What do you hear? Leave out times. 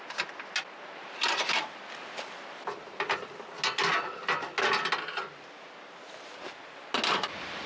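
Irregular knocks, clicks and clatter of hand work on the cabin, coming in uneven clusters over a steady background hiss.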